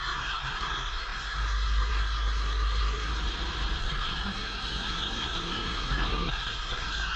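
Go-kart engine running hard at race speed, its note shifting in pitch as the throttle comes and goes, with heavy wind rumble on the helmet-mounted camera.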